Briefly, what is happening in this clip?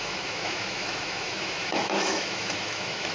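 Snake gourd bondas deep-frying in hot oil in a metal kadai, a steady sizzle.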